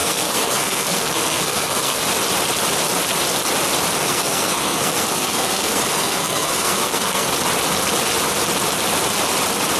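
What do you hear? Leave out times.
Rain ambience: steady rainfall, an even hiss that does not change.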